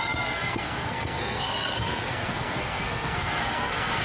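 Volleyballs being hit and bouncing on hard courts, a scattered series of sharp smacks, several close together in the first second or so and sparser after, over the steady din of a large, busy tournament hall.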